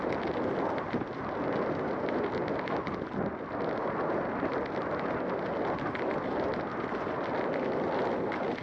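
Steady wind rumble on the microphone of a bicycle-mounted camera while riding, with small rattles and knocks scattered through it from the bike and mount going over the street surface.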